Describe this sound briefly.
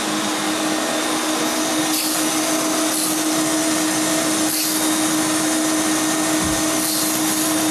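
Carpet extraction machine's vacuum motor running with a steady hum.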